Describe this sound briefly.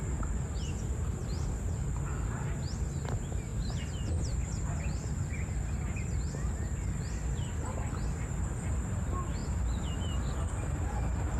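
Outdoor evening ambience: a steady high-pitched insect drone and scattered short bird chirps over a low steady rumble, with a few sharp ticks.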